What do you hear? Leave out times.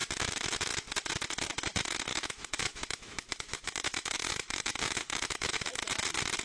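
Lesli Cranky Cactus firework fountain burning: a steady rushing hiss of sparks with dense crackling throughout.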